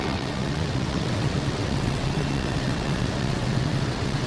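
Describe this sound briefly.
Cheese-factory background noise: a steady machine hum and hiss with a few short clatters.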